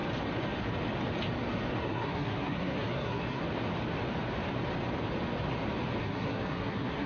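Intercity bus driving at speed: steady engine and road noise.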